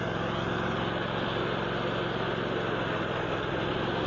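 Ride-on lawn mower engine running steadily at an even pitch as it cuts grass.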